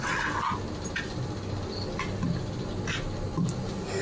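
Kitchen knife cutting through a block of paneer onto a plastic cutting board: a few faint, irregular taps and a soft slicing scrape.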